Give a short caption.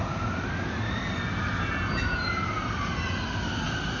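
E233 series electric train pulling away from the platform, its traction inverter whining in gliding tones as it accelerates.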